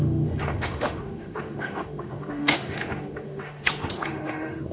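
Close-up eating of instant curry noodles: soft wet mouth clicks from chewing and drawing in noodles, irregular and scattered.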